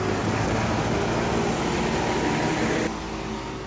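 JCB Agri telehandler's diesel engine running steadily as it drives past. The sound drops suddenly about three seconds in and then fades away.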